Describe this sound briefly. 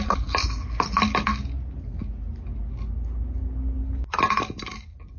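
Dry kibble rattling and clinking inside a clear plastic treat-dispensing bottle as a puppy noses and rolls it across the floor to shake the food out, with knocks of the bottle on the floor.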